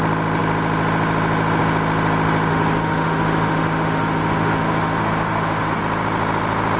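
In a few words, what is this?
sawmill engine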